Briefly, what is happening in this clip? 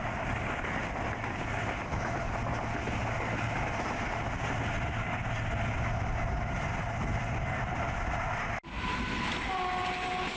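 Diesel-hauled passenger train running at speed, heard from a coach: steady wheel and rail rumble and clatter.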